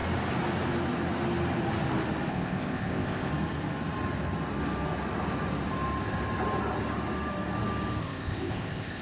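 KiHa 189 series diesel multiple unit pulling out of the station and moving away: a steady low diesel engine drone with the rumble of wheels on rail.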